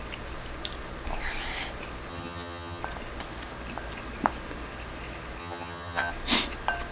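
A wooden spoon scooping rice from a hard bowl, with short clicks against the bowl that ring briefly, more of them near the end, and chewing in between.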